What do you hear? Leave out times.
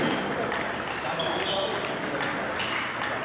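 Table tennis balls clicking off paddles and tabletops in rallies, many short sharp ticks at an uneven pace, from more than one table.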